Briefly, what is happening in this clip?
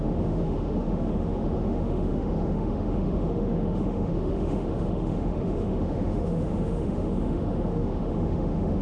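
Steady low drone of an airliner in flight, engine and airflow noise, heard inside the aircraft lavatory.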